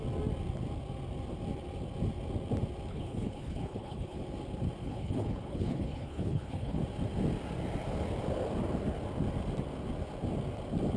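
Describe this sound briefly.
Wind buffeting the microphone of a camera on a mountain bike riding through city traffic, with a continuous low rumble.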